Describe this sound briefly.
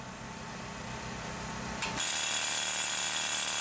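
Boom-mounted pneumatic chipping hammers breaking out concrete, heard in several separate takes.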